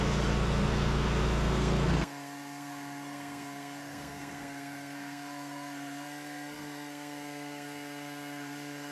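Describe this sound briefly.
Woodland Mills HM130Max portable band sawmill cutting through a log, its gas engine running under load.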